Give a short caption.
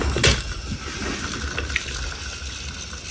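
Motorised Mattel Thomas toy engine running faintly along wooden track, a low steady hum from its small motor and wheels.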